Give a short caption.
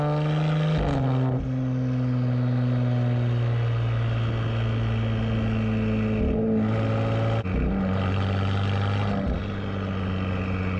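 2019 Audi RS5 Sportback's twin-turbo V6 running through catless downpipes and a mufflered exhaust, straight-piped from the turbos back.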